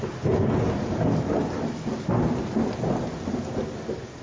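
Thunder rumbling over steady rain, with two strong rolls, about half a second in and a little after two seconds, dying away toward the end.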